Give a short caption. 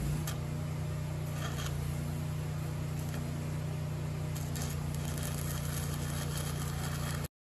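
Stick welding on steel plate: the electrode clicks and scratches as the arc is struck a few times.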